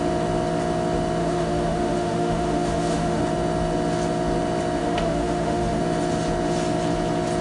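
A steady, even electrical or motor hum made of several pitched tones, with a few faint clicks of a wire whisk against the mixing bowl.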